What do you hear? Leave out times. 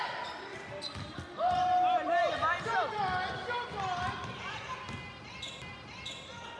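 A basketball being dribbled on a gym floor during a game, with shouting voices of players and spectators in the gymnasium.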